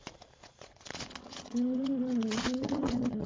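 Foil trading-card pack wrapper crinkling and tearing as it is pulled open by hand. About halfway in, a person hums a short wavering tune over it, louder than the crinkling.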